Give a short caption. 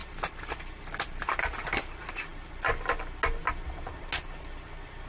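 Tarot cards being shuffled by hand.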